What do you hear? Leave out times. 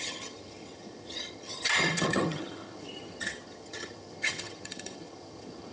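Metal cleaning rod sliding through a rifle bore behind a dry patch, with light scrapes and small metallic clicks of the rod against the action.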